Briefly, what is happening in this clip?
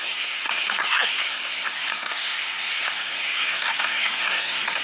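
Small metal shifter-kit parts, an aluminium spacer among them, clinking and clicking as they are handled and fitted into the gear-shifter housing by hand: scattered taps.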